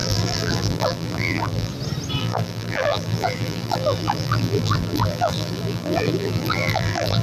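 A young grey francolin giving faint, short calls: quick falling chirps repeated at irregular intervals.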